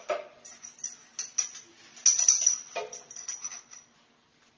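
A string of clinks and knocks of kitchenware handled at a blender jar, with a brief bright metallic ringing about two seconds in.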